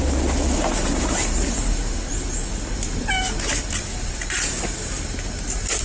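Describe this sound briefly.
A street cat giving one short meow, among a few sharp clicks or taps.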